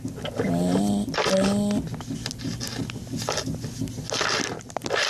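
A child's voice making wordless sounds: two short held hummed notes about half a second in, then a breathy hiss and a higher held note near the end, with a few light clicks.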